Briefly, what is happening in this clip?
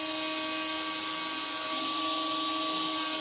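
DeWalt DWP-611 router spindle on an XCarve CNC, set to speed 2, dry-cutting roughing passes in 6061 aluminum with a 1/8-inch two-flute carbide end mill.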